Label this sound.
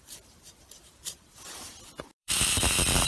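angle grinder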